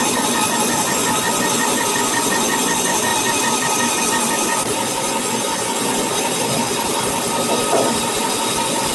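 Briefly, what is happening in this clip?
Sawmill machinery running with a steady high whine and hiss.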